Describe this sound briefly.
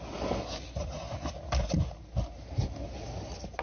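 Light handling clicks and knocks with some rustle as a wiring harness and plastic parts are moved around the blower motor housing under the dashboard.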